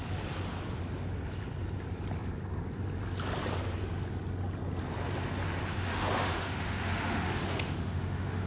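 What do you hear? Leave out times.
Shallow surf washing at the shoreline with wind rumbling on the microphone, and three swells of rushing water noise that rise and fall.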